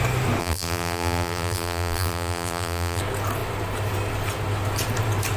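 Fingers mixing rice and chicken curry on a stainless steel plate: soft squishing with scattered light clicks against the steel, the sharpest about half a second in, over a low steady hum.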